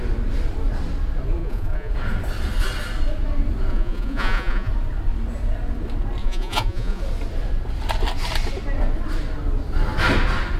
bensberg, overather straße, construction market, metal department
soundmap nrw: social ambiences/ listen to the people in & outdoor topographic field recordings